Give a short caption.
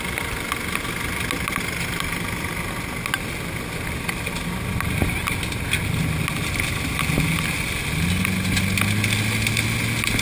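Jeep Grand Cherokee WJ engine running at low revs as it crawls through a ditch off-road, its pitch rising and falling again and again with the throttle. Scattered sharp clicks, the loudest sounds, cut through it.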